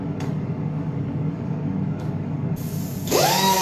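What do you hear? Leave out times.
A steady low fan hum.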